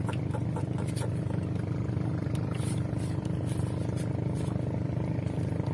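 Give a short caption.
A steady engine hum runs unchanged throughout, with scattered small clicks and scrapes of fishing tackle being handled.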